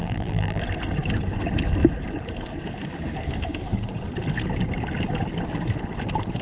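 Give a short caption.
Underwater ambience heard through a camera's waterproof housing: a steady watery rush with low rumble and many faint scattered clicks.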